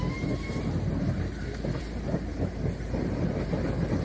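A tractor fire burning: a steady low rumble of flames with many small irregular crackles.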